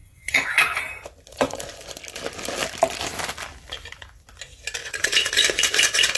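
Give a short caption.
A Funko Soda metal can being opened.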